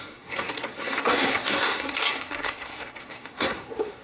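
Plastic and metal parts of a gummed tape dispenser being handled: irregular clicks, knocks and scraping rattles as the front assembly is worked loose, with one sharp click near the end.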